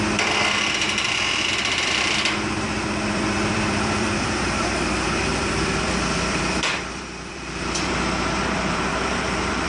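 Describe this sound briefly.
Backhoe loader's diesel engine running steadily while it holds a suspended load.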